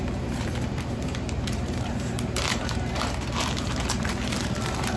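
Clear plastic bag crinkling and crackling as it is handled and opened, with one sharper crackle about halfway through.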